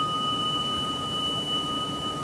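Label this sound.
bell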